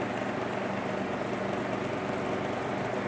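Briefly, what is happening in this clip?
Steady background hum and hiss of the room, with no distinct events.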